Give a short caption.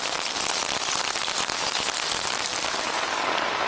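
Heavy monsoon rain pouring onto a flat concrete rooftop, a dense steady hiss.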